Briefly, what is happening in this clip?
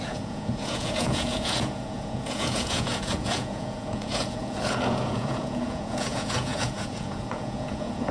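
Kitchen knife cutting bacon on a plastic cutting board: sawing strokes through the meat and quick runs of blade taps against the board as it is diced, with a few louder single knocks.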